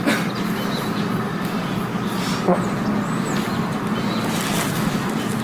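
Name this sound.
birds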